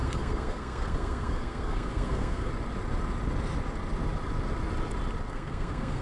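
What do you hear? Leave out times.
Steady wind buffeting on the microphone and road noise from a motorcycle riding at speed, with a faint steady tone running underneath.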